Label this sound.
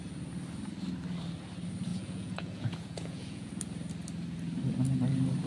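engine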